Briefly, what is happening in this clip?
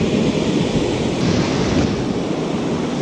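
Ocean surf washing and breaking in a steady rush, with wind on the microphone.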